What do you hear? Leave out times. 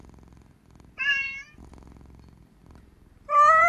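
A female domestic cat meowing over and over.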